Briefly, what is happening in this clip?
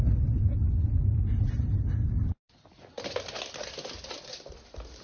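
A husky gives a few short howling cries over the steady low rumble of a moving car. After a sudden cut, a dog eats from a steel bowl, with irregular clinking and clattering against the metal.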